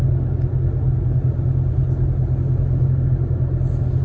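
Car idling while parked, a steady low rumble heard from inside the cabin.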